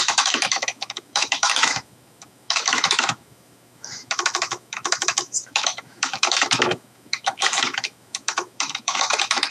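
Fast typing on a computer keyboard: quick runs of keystroke clicks in bursts of a second or two, broken by short pauses.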